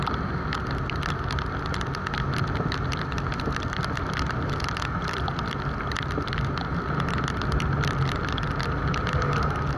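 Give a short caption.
Motorcycle engine running steadily at cruising speed, with tyre hiss on a wet road and many sharp ticks of raindrops hitting the action camera.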